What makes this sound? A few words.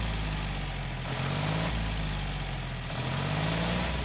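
tractor engine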